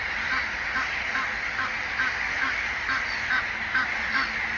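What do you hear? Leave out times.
Egyptian goose honking.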